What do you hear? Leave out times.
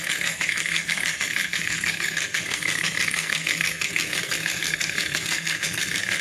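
Small homemade solenoid engine running at a steady speed: a fast, even clicking rattle from the solenoid's plunger and crank on every stroke.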